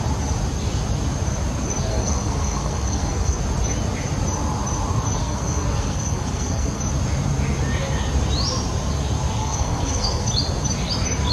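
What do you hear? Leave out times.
Insects trilling in a steady, high-pitched drone that pulses in places, with a few short, falling high chirps now and then.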